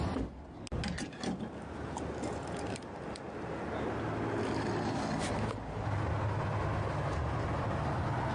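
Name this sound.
gas station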